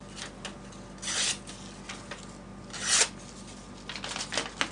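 Sheets of lined paper rustling and crinkling as hands handle them, in several short bursts.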